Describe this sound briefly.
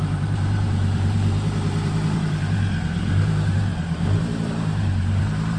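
Mazda BT-50 ute engines under load, revving up and easing off as the trucks crawl up a steep, rutted dirt climb.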